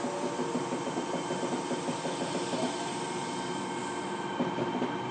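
Fukuoka City Subway 1000N-series train heard from inside the car while running. Steady wheel-on-rail rumble with a fine rattling rhythm and the whine of the traction equipment. A short rising tone comes about three seconds in.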